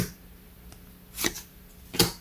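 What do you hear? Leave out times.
Paper trading cards being flipped through in the hand, one after another.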